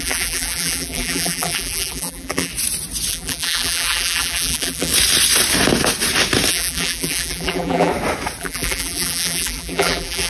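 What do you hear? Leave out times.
Dry clumps of baking soda mixed with sand crunching and crumbling as fingers squeeze and break them, a dense run of irregular crackles over a gritty rustle.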